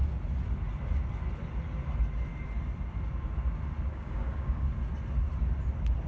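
Passenger train running at speed, heard from inside the carriage: a steady low rumble of wheels and running gear on the track, with a faint thin whine midway and a single sharp click about five and a half seconds in.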